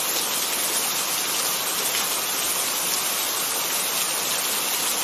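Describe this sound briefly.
Steady rain falling: a dense, even hiss that goes on without a break.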